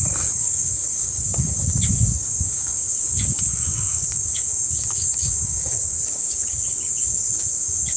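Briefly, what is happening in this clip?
Steady, high-pitched chorus of insects.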